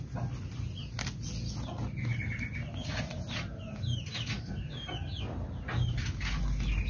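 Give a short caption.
Chickens and small birds calling: short chirps come throughout.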